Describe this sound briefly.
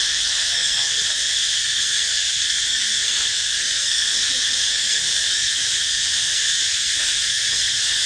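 Steady insect chorus: a constant, shrill, high-pitched drone that never breaks.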